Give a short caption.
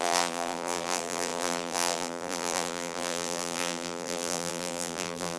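Baking paper crinkling and rustling as hands lift and shift baked cake layers onto a wire cooling rack.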